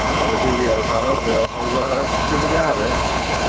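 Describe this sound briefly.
Fire engine's motor running steadily.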